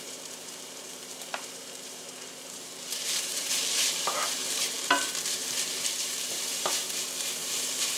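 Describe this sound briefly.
Chopped onion, spinach and minced garlic sizzling in a ceramic nonstick skillet.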